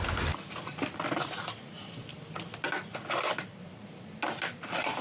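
Cardboard packaging and hard plastic parts of a facial steamer being handled while unpacked: light rustling with scattered clicks and knocks, a few sharper ones in the second half.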